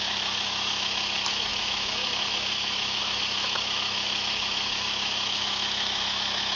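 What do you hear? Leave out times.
Volkswagen Transporter ambulance's engine idling steadily, heard close up at the front of the van.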